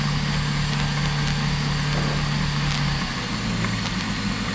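Diamond DV20 Katana's Rotax flat-four engine and propeller running steadily on short final with flaps set for landing, heard inside the cockpit. A little over three seconds in, the engine hum drops to a lower pitch as power comes back for the landing.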